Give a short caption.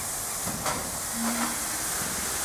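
Ol49 class steam locomotive hissing steam.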